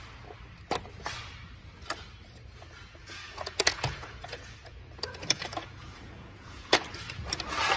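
Plastic wiring-harness connectors being unplugged from a Kia EV6 battery pack's power relay assembly: scattered sharp clicks and knocks, with rustling of the harness near the end. A steady low hum runs underneath.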